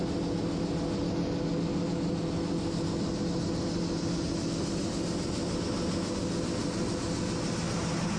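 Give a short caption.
Large diesel farm machine engine running steadily under load, a constant hum with a faint high whine over it.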